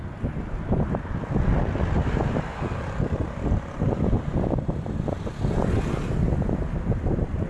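Wind buffeting the microphone of a camera riding along on a moving bicycle: an uneven, gusty rush of noise.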